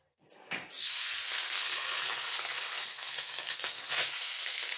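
Paneer cubes sizzling in hot refined oil in a kadhai as they are dropped in by hand. The sizzle starts about half a second in and holds steady.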